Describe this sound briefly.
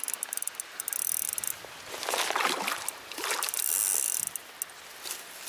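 Spinning reel being cranked to retrieve a lure: a fast, high-pitched clicking whir in two stretches.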